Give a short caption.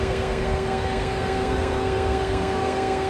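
Heavy lifting crane running under load, a low rumble with a steady whine of several held tones.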